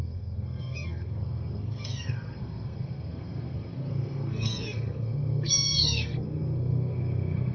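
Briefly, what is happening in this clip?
Young kittens mewing: about five short, high-pitched cries, each falling in pitch.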